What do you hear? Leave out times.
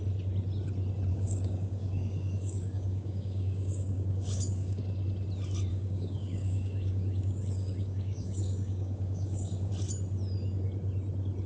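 Birds chirping and calling outdoors in many short, high, sweeping notes scattered throughout, over a steady low hum.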